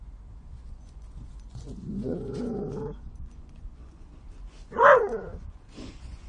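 Whippets at rough play: a low growl lasting about a second, then one short, sharp bark about four and a half seconds in, dropping in pitch. The bark is the loudest sound.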